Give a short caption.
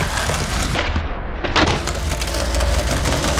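Skateboard wheels rolling on concrete paving over a steady low rumble, with a few sharp clacks from the board.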